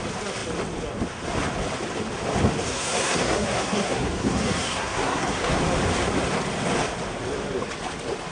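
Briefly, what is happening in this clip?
Sewage gushing and churning into a flooded sinkhole from a burst sewer collector, a steady loud rush of water.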